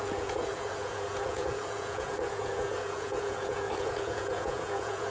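Electric stand mixer's motor running steadily, its beater turning through pastry crumb as warm water is added to bring it together into dough.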